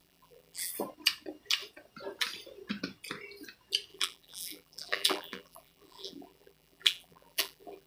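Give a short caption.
Close-miked chewing and mouth smacking of two people eating chicken curry with rice and raw cucumber by hand: sharp, irregular clicks and crunches.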